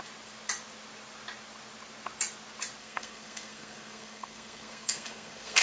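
Scattered light clicks and taps of small 3D-printed plastic parts being handled and fitted onto a 3D printer's frame, with a short rustle near the end.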